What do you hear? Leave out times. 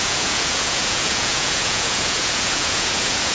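Steady, even hiss with no other sound: the noise floor of the recording.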